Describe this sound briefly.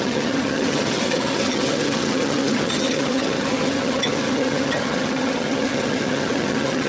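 Taiwanese oyster omelettes sizzling on a large flat iron griddle, with a metal spatula scraping and tapping through them in occasional sharp clicks. A steady low hum runs underneath.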